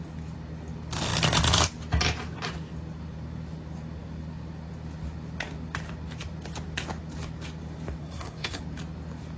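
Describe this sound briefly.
A deck of tarot cards being shuffled by hand.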